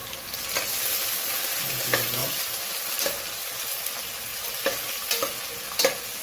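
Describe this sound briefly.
Sliced onions sizzling in hot oil in a steel pot.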